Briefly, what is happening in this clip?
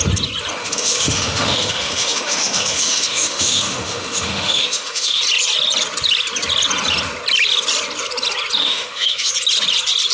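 A flock of budgerigars chirping and chattering, with many high calls overlapping all the way through.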